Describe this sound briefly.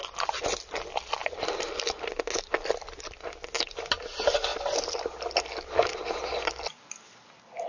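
Close-miked slurping and chewing of Indomie goreng instant fried noodles, with chopsticks scraping a metal sheet pan, a dense run of wet clicks and smacks.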